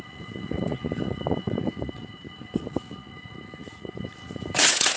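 Dutch level-crossing warning bells ringing steadily with the barriers down, over loud, uneven low rumbling. About four and a half seconds in comes a short, loud hiss lasting about half a second.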